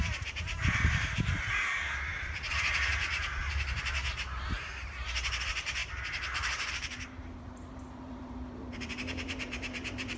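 Eurasian magpie alarm chatter: harsh rapid rattles in repeated bursts, growing fainter in the second half, raised at a sparrowhawk catching a magpie.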